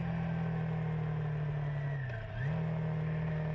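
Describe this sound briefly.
Motorcycle engine accelerating through the gears at road speed.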